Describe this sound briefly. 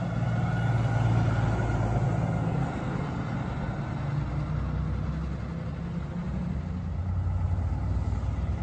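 Semi-truck air horns sounding over the rumble of passing trucks.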